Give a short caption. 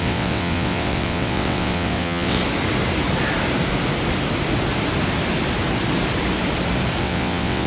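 Mountain creek water rushing steadily over rocks, with a few faint short ticks.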